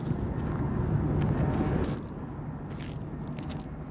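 Footsteps crunching on loose gravel, loudest in the middle, with a faint steady low hum underneath.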